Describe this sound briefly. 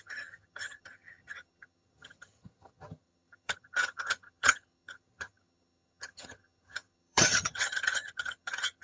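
Small metal parts of a brush cutter's blade mount and gearbox head clinking and tapping together as they are handled and fitted. The clicks are scattered.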